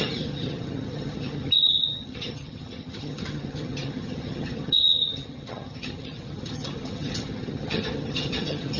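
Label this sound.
parakeet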